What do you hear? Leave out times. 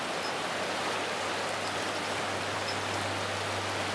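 Fast river water rushing steadily, with high, thin bird calls over it.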